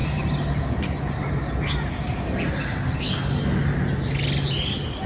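Small birds chirping faintly, short high chirps scattered throughout, over a faint steady low hum.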